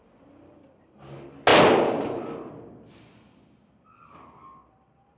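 The steel tailgate of a dump truck slams against the tipped bed with one loud metallic clang that rings and dies away, after a few lighter knocks. A faint rising whine follows.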